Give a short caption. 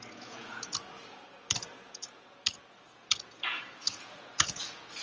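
Computer keyboard keys tapped in scattered, irregular clicks as numbers and commas are typed.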